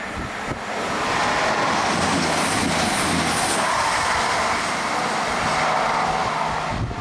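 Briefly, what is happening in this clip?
High Speed Train with Class 43 diesel power cars passing at speed: a low diesel engine note.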